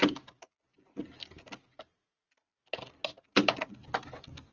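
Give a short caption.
Typing on a computer keyboard: several bursts of quick key clicks with short pauses between them.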